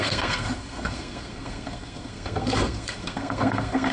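Paper trimmer in use: a few light clicks as the paper is lined up under the rail, then, near the end, a sharper click followed by short scraping knocks as the sliding cutter is run along to slice the paper.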